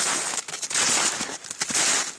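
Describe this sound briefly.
Snowshoes crunching through crusty snow, one step after another at a walking pace.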